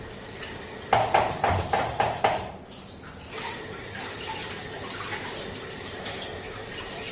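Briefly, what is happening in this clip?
Water running from a tap into a restroom sink as hands are washed.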